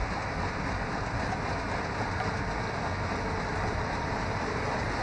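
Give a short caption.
John Deere CH570 sugarcane harvester running.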